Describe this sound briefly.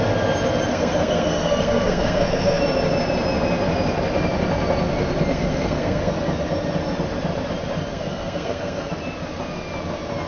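Hotpoint WM63 washing machine's drum and motor winding down after the final spin. The whine falls steadily in pitch and the sound fades away.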